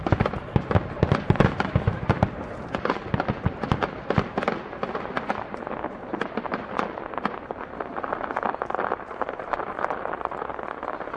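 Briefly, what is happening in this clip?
Aerial fireworks display: a continuous rapid string of shell bursts and crackling bangs, with deeper booms mixed in at several points.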